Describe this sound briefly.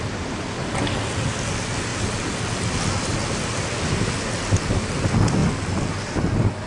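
Track bikes passing on a wooden velodrome track.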